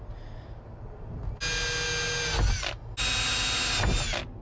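Cordless drill drilling holes in ABS plastic. Two short runs of the motor whine start about one and a half seconds in, each about a second long, and the pitch drops as each run ends.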